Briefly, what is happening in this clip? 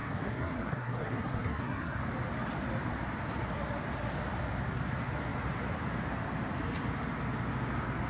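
Steady outdoor vehicle noise: traffic and an engine running with a low, even hum.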